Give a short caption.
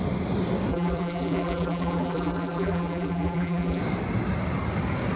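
Jet engine noise from a Thunderbirds F-16 fighter flying overhead: a loud, steady rumble.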